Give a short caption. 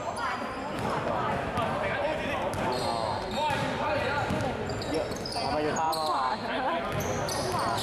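Basketball being dribbled on an indoor court, with short high sneaker squeaks and players and spectators calling out and talking throughout, all echoing in a large hall.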